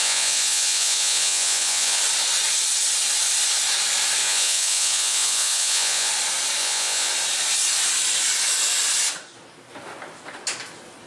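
Soldering torch flame hissing steadily as it heats a copper pipe joint, then stopping abruptly about nine seconds in; a single sharp click follows a moment later.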